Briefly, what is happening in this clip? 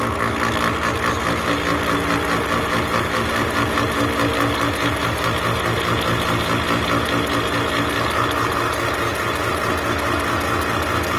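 Milling machine cutting a spur gear tooth space in a Duralumin blank with a disc-shaped gear-form cutter: steady running of the spindle, with a rapid, even ticking of the cutter teeth through the metal.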